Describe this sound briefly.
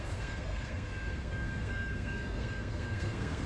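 Double-stack intermodal freight train rolling past: a steady rumble of steel wheels on rail with the clickety-clack of well cars passing over the rail joints, and a steady high ringing tone over it.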